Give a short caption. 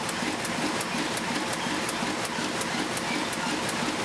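Sheet-fed offset printing press running.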